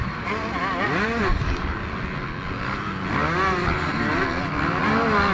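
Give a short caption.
Motocross bike engine heard from on the bike, revving up and down as the throttle opens and closes and the gears change, with wind rumble on the microphone.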